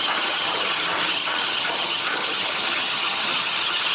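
Angle grinder cutting into the steel of a Panzer IV tank chassis from underneath, a steady loud grinding hiss with no breaks.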